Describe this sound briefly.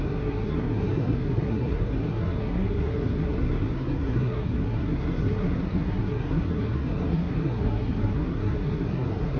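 Steady cabin noise inside a Boeing 757 in flight: the drone of its engines and rushing airflow, with a steady hum running through it.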